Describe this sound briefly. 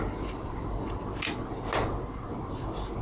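A few faint clicks and taps from a whiteboard marker drawing a tick mark on the board, over quiet room tone.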